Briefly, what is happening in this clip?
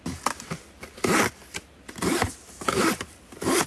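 A cardboard box being slit open with a box cutter: a run of short, irregular rasping cuts through packing tape and cardboard, with the flaps scraped and torn open.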